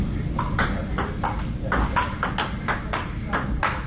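Table tennis rally: the ball clicks quickly back and forth off the table and the rubber-faced bats, starting about half a second in and going at three to four hits a second.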